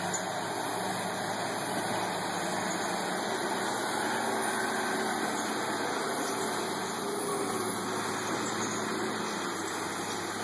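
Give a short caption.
Diesel engines of heavy forestry machines, a Cat grapple skidder and an excavator, running steadily as the skidder drives through deep mud.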